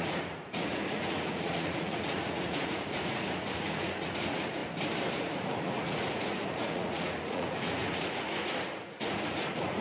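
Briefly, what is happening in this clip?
Trash-can percussion ensemble beating galvanized metal trash cans with drumsticks: a loud, fast, continuous rhythm of stick strikes on metal.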